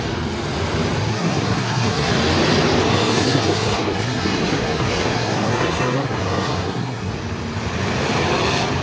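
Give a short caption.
Demolition derby car engines running and revving together in a dense, steady rumble, with no distinct crash impacts standing out.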